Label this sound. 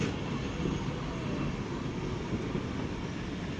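train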